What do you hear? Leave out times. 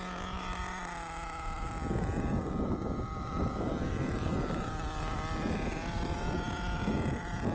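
The 4.6 cc two-stroke nitro engine of an HPI Savage X 4.6 RC truck running, its pitch rising and falling, with louder, rougher stretches. It is on its break-in tank, run gently and set rich.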